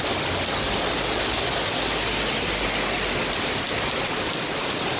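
Heavy rain falling steadily on the street and pavement, a dense, even hiss, with a low rumble swelling through the middle.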